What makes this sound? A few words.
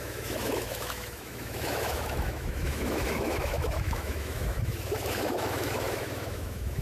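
ocean waves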